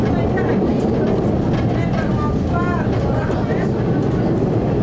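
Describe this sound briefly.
CP 9500-series diesel railcar running steadily along the track, its engine and wheel-on-rail noise heard from the cab, with voices murmuring underneath.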